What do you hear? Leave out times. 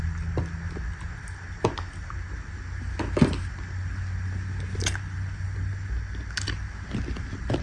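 Fingers pressing into packed, squeaky white powder in a plastic tub, giving a handful of separate soft crunches and squeaks.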